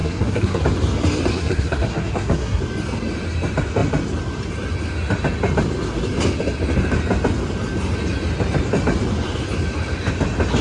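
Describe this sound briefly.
Freight train tank cars rolling past close by.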